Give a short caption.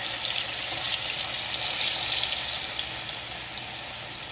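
Sliced plantain frying in hot oil in a pan.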